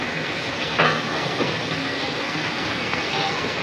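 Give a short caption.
Chicken yogurt karahi frying in its oil in a wok, a steady sizzle and bubble now that the water has cooked off.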